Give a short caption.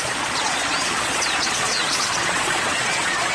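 Steady rush of flowing stream water with many small songbirds chirping over it: short, thin, high calls scattered all through.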